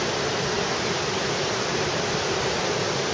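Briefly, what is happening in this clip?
Strong windstorm wind rushing steadily through the trees, a constant noisy roar with no gusts standing out.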